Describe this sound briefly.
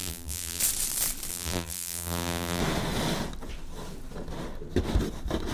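Close crinkling and crackling as sheets of dried paint skin and bubble wrap are handled and peeled apart, running on with a few short breaks.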